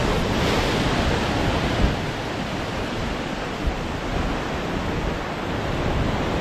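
Ocean surf surging and foaming over rocks in a narrow gutter, a steady loud wash, with wind rumbling on the microphone.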